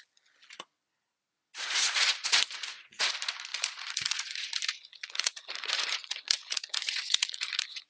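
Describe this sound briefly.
A silicone spatula scraping and pressing shortcrust dough in a glass bowl.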